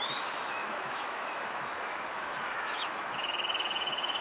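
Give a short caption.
Songbirds chirping and singing over a steady rushing background noise.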